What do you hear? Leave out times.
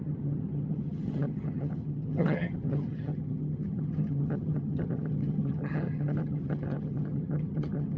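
Steady low rumble of tyre and wind noise from a Tesla electric car driving along a road, with no engine sound.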